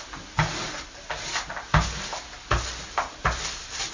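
A small paint roller worked back and forth through a gritty stone-textured countertop coating: faint rubbing broken by soft knocks every second or so as the strokes turn.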